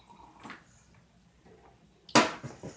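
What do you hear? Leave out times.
Irregular knocks and thuds from the apartment above, typical of neighbours stomping overhead.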